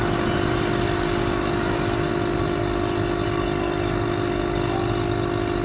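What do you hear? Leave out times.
Aquarium air pump humming steadily, with air bubbling up through the water of a goldfish bowl.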